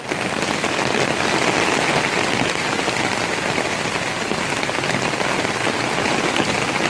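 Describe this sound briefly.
Steady rain falling, a dense patter of many drops at an even level.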